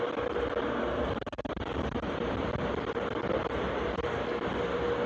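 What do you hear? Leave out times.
Atlanta airport Plane Train (automated people mover) running through its tunnel, heard from inside the car.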